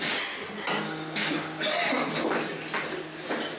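Acoustic guitar: a low string is plucked about a second in and left to ring for about two seconds, among several sharp knocks and a short cough-like noise.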